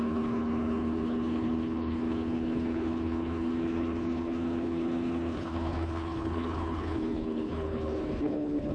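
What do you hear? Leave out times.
Kawasaki Ninja 400 parallel-twin race engine heard onboard under hard acceleration, climbing in pitch and dropping sharply at each of several quick upshifts.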